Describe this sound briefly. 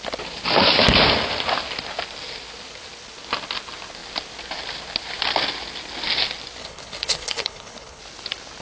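Footsteps crunching over leaf litter and twigs on the forest floor, a scatter of separate crackles and crunches.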